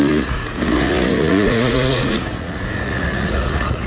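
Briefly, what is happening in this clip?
2011 Yamaha YZ250's single-cylinder two-stroke engine, freshly rebuilt top and bottom end, revving up and falling back over and over as the dirt bike is ridden along a trail.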